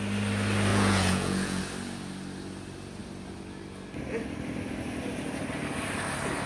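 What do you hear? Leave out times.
Motor vehicle engines running.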